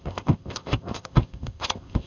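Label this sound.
dashboard trim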